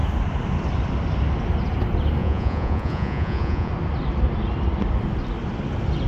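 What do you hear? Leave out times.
Steady street ambience: an even low rumble with a light hiss above it, with no distinct calls or knocks standing out.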